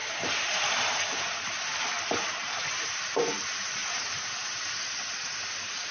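Masala paste, onions, green chillies and curry leaves sizzling in hot oil in a stainless-steel pan while a wooden spatula stirs them. The spatula knocks against the pan twice a couple of seconds in, the second knock with a short ring.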